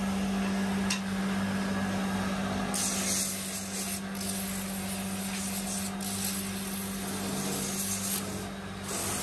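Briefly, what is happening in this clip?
Bench-mounted electric motor spinning an abrasive sanding drum with a steady hum. A wooden spoon is pressed against the abrasive in rasping, rubbing strokes that swell and fall.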